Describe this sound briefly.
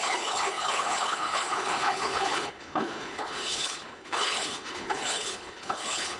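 A hand-held abrasive block scrubbed back and forth along a wet steel machete blade, a rasping rub.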